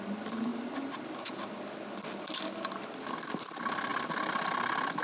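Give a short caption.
Rubbing and brushing on paper.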